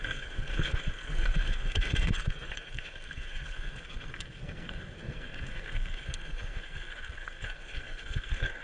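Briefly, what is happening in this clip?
Mountain bike rolling fast down a loose rocky gravel trail: tyres crunching over stones and the bike rattling, with frequent sharp knocks and clatters as it hits rocks.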